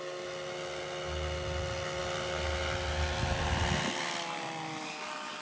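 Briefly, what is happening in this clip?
Gaui R5 Speed electric RC helicopter, with a brushless motor driving geared main and tail rotors, flying: a steady motor-and-gear whine over the chop of the rotor blades, growing louder as it comes in low and close.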